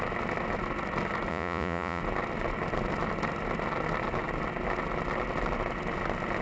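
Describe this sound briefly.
Motorcycle engine running steadily while riding, mixed with wind and road noise on the bike-mounted microphone.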